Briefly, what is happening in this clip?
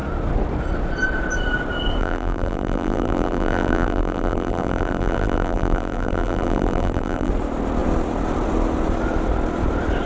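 A motorcycle running steadily at road speed, its engine under a constant heavy rush of wind on the microphone.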